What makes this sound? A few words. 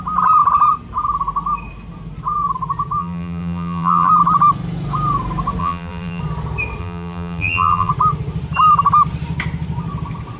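zebra dove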